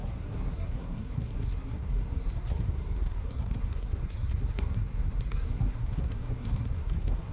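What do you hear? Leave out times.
Hearth fire crackling with scattered sharp pops, while crickets chirp in a regular, steady rhythm over a constant low rumble.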